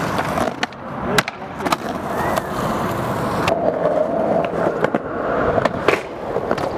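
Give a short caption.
Skateboard wheels rolling on concrete, broken by sharp clacks of the board's tail popping and the board landing, several times over.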